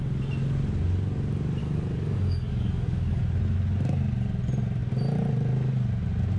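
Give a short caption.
Motorcycle engine running while riding in city traffic.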